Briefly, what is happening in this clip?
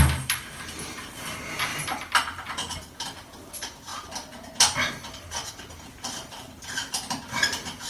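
Small metallic clinks, scrapes and rustling of hands working on a faucet's mounting fittings under a basin.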